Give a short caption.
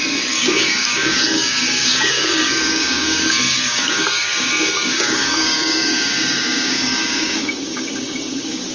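Tap water running onto a Philips OneBlade trimmer head as it is rinsed over a sink, with the trimmer's motor buzzing under the stream.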